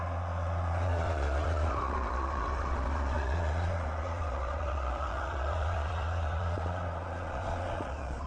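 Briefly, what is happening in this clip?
Iveco rally truck's diesel engine running as it drives and slides through snow.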